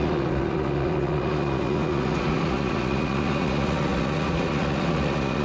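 Sawmill machinery running steadily at a constant pitch while the log-handling arms bring a white pine log up onto the deck.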